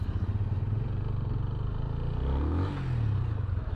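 Yamaha FZ25's single-cylinder engine running under way, heard from the rider's seat. Its note dips and climbs again a little past halfway.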